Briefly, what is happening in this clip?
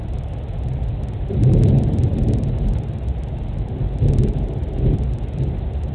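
Thunder rumbling, heard indoors through a home security camera's microphone: a steady low rumble.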